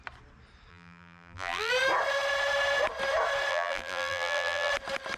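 Foxfire Talon flywheel blaster's Kraken motors spinning the Cyclone flywheels up with a rising whine that settles into a steady high hum, about one and a half seconds in. Solenoid-pushed foam darts are then fired semi-automatically as sharp clicks: two single shots, then a quick uneven string of shots near the end.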